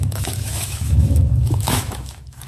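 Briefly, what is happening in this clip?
Clear plastic wrapping crinkling and rustling as a cardboard boxed tarot deck is handled, with low bumps from the box being moved about.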